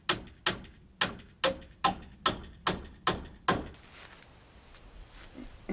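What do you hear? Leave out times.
Hammer driving nails into timber.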